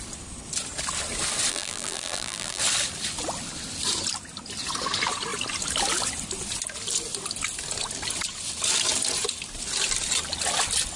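Water trickling and splashing, with scattered small clicks and knocks.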